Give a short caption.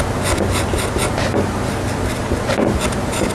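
Carving tool scratching sgraffito lines through underglaze into a dry clay plate: faint, quick, repeated scratchy strokes. A few light knocks come from the plate rocking on the board as she presses down.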